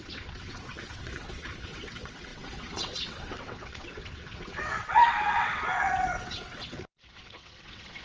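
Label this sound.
rooster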